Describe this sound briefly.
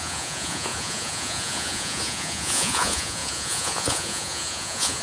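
Steady high-pitched insect chorus over a constant rushing hiss from the flowing river. Brief rustles and steps through wet undergrowth cut in a few times.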